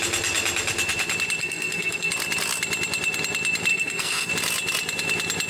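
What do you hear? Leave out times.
Jackhammer breaking up concrete on a construction site, hammering in a fast, continuous run of strokes with a steady high whine and a few short pauses.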